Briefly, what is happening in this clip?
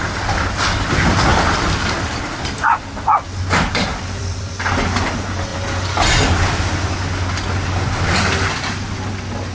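Hydraulic excavator's diesel engine running steadily, with scattered sharp knocks and crashes of demolition work and voices of onlookers talking.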